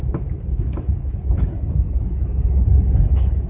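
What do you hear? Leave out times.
In-cab noise of a GAZelle van driving on a town street: a steady low engine and road rumble, with a few faint clicks.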